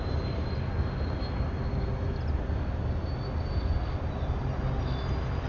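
Boeing 777-200's twin jet engines heard from behind as the airliner climbs away after takeoff: a steady low rumble.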